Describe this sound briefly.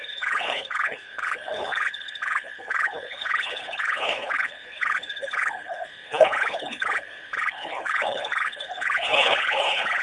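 Frogs calling at night.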